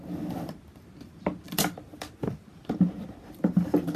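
Scissors snipping through the strap around a coiled garden hose, with a few sharp clicks and the rustle of hands handling the hose in its plastic reel; the loudest click comes about two seconds in.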